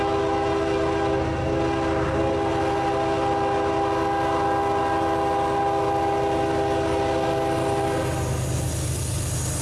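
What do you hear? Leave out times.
Diesel locomotive air horn on the lead Union Pacific GE C45ACCTE of an approaching freight train, sounded for a grade crossing.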